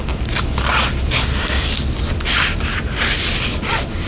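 Hands creasing the fold of a spine-wrap pamphlet binder: a series of short paper-and-card scraping rubs as the fingers slide along the crease.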